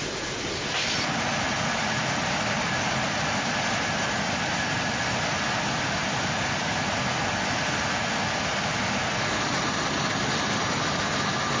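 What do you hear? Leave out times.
Steady, loud engine and machinery noise during the offload of a Bradley fighting vehicle from a C-17 cargo hold.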